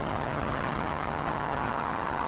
Stockholm, Sverige - Essingeleden
Heavy traffic. People biking and walking. Close to a T-intersection and under an elevated highway, part of European route E4 and E20. Zoom H5
Stockholms län, Svealand, Sverige, 19 August 2020